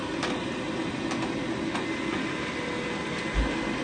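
Baxi Duo-tec combi boiler running just after being switched on: a steady hum from its fan and pump with a faint steady tone. A few light clicks of a screwdriver on the panel screw, and a short low thump near the end.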